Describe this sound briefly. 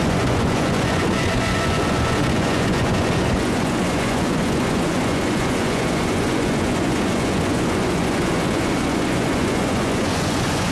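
Loud, steady noise of a CH-53E Super Stallion heavy-lift helicopter's turbine engines and rotors.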